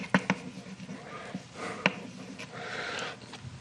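Chalk on a blackboard as a word is written: a few sharp taps in the first half second, another about two seconds in, and faint scratching strokes in between.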